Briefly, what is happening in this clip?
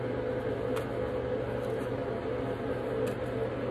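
Steady mechanical ventilation hum, with fixed low tones and no change in level. Faint light rustles and ticks from toilet paper being pulled off the roll and torn.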